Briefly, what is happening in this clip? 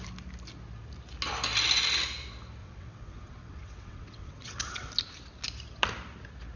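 Clear jelly slime being squeezed by hands and pressed out of a plastic tub: a scattered run of sharp sticky pops and clicks with short squelching smears between them.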